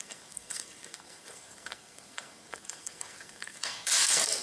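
Scattered small plastic clicks and ticks as the plastic housing of a Honeywell HR92 radiator valve controller is twisted and pried apart by hand. About four seconds in comes a loud snap, fading over well under a second, as the part is forced free.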